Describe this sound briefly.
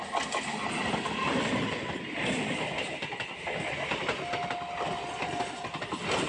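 An Indian Railways electric multiple unit (EMU) local train approaching and passing close by, its wheels clattering over the rail joints.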